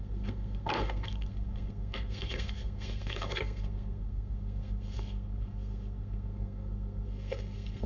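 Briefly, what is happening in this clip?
Hand handling of a thermal paste kit's plastic packaging and thin applicator card: rustling and crinkling with a few sharp clicks.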